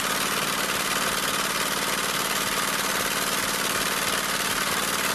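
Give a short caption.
Steady drone of a small engine running, even and unchanging throughout.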